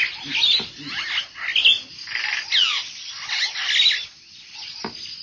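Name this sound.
birds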